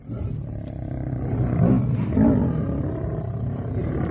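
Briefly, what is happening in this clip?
Deep, drawn-out roaring calls from large wild animals.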